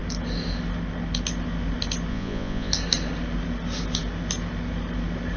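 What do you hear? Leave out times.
Computer mouse clicking: a dozen or so sharp, irregularly spaced clicks, some in quick pairs, over a faint steady hum.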